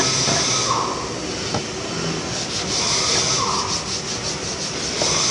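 Sandpaper rubbed by hand along a planed wooden board in repeated back-and-forth strokes, a swishing rub with each pass.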